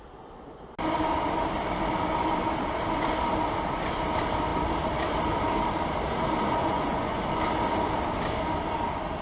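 A Southern electric multiple-unit train running past along the platform, cutting in loud and sudden about a second in. It is a steady rush of wheels and running gear with a steady hum and a few light clicks of wheels over rail joints.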